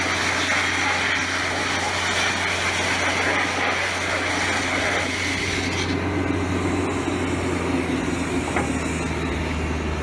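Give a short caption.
Dustless Blaster DB500 wet abrasive blaster spraying crushed glass onto a steel car guard, a loud steady hiss over the steady drone of the 185 CFM air compressor.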